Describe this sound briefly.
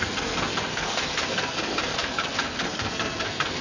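Small narrow-gauge park-railway locomotive running steadily with its train, its engine and the cars rattling along the track in a fast, regular clatter.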